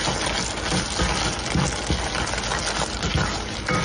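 Chopped onions and mushrooms being stirred in a non-stick pot with a spatula: irregular soft knocks and scrapes of the spatula over a faint sizzle of the vegetables cooking.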